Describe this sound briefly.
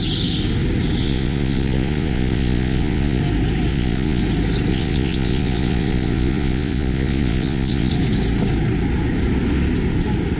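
Petrol rental go-kart engine running hard through a lap, heard from the driver's seat as a loud, steady, noisy drone, with a few brief higher-pitched swishes along the way.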